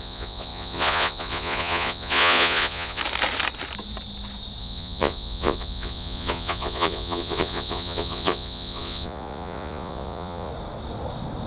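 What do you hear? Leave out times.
Chorus of crickets and other insects, a dense high steady trill, over irregular clicks and knocks of things being handled.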